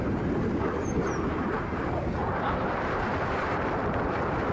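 Steady rushing wind and road noise from a moving vehicle on a hill road. It cuts out suddenly for a moment near the end.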